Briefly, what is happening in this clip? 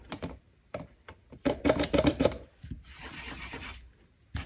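Small handling noises from nail-stamping tools and a metal stamping plate in its plastic holder being moved about on a mat: scattered clicks, taps and thunks.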